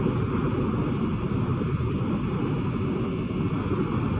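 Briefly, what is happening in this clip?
Yamaha R3 motorcycle's 321 cc parallel-twin engine held at high revs, with heavy wind rush, heard from inside the rider's helmet.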